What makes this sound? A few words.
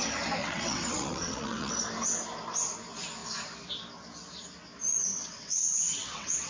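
baby monkey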